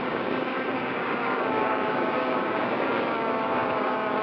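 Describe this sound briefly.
FPV quadcopter's electric motors and propellers buzzing, heard from the drone's onboard camera, with several pitches drifting up and down as the throttle changes.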